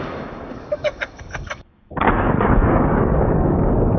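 Fading echo of a 10-gauge single-shot shotgun blast as a .700 Nitro Express round bursts the barrel, with several sharp clicks and rattles about half a second in. Then a slowed-down replay of the blast takes over: a long, deep, continuous rumble.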